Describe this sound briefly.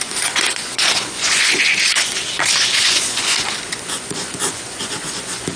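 Fountain pen nib scratching faintly on a paper card.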